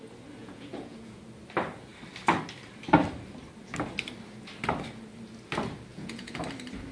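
Slow, measured footsteps of shoes on a stage floor, one step a little less than every second, starting about half a second in.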